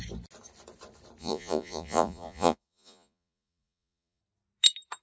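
Screwdriver working a screw out of a cast-metal TV stand bracket: a brief low hum, then a run of short scraping strokes, metal on metal, that cuts off suddenly just under three seconds in. Two sharp clicks near the end.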